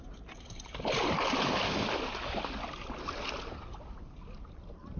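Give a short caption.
A hooked wels catfish splashing at the surface beside the boat.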